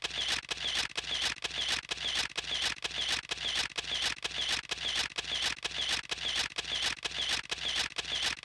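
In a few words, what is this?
camera shutter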